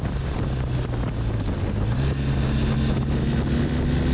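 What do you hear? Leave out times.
BMW R1250 RT's boxer twin engine under way.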